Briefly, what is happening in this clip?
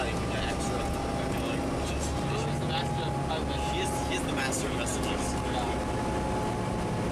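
Inside a 2003 New Flyer DE40LF hybrid bus at highway speed: the Cummins ISB diesel pulls steadily under the Allison EP40 hybrid drive.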